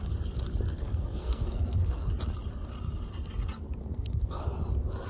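Scrapes and clicks from a spinning fishing reel being handled and turned by hand, over a low wind rumble on the microphone. The clicking stops a little before four seconds in.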